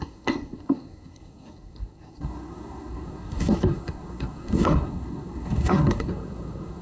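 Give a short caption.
Kitchen knife slicing a white vegetable against a cutting board.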